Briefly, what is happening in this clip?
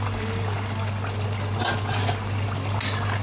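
Aloo sabudana tikkis deep-frying in hot peanut oil: a steady sizzle and bubbling over a constant low hum.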